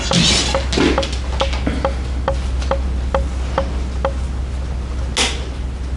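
A compound bow being handled: a run of about ten light clicks with a short metallic ring, roughly two a second and slowing slightly before they stop, then one sharp knock about a second later.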